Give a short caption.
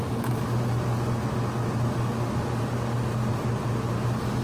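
Compact portable electric clothes dryer running on a test run, its motor humming steadily as the drum spins fast, with a couple of faint ticks.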